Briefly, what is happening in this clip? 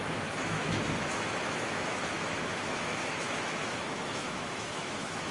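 Steady rain falling, an even hiss.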